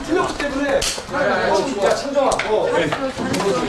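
Indistinct chatter from several voices, with a few sharp smacks scattered through it, the loudest about a second in.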